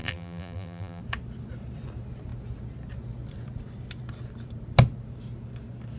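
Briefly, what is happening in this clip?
Light clicks and taps from handling parts inside an opened MacBook Pro.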